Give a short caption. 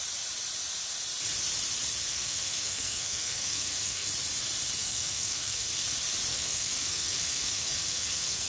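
Homemade mini paint spray gun spraying a fine mist: air hissing out through its copper-tube nozzle with a no. 2 torch tip.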